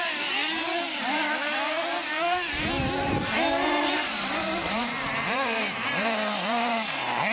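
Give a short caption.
Several radio-controlled off-road cars' small nitro engines buzzing together at a high pitch, each rising and falling over and over as they throttle up and back off.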